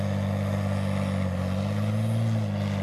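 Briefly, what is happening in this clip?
Tigercat 635D skidder's diesel engine running hard at full throttle while dragging a heavy load of logs uphill.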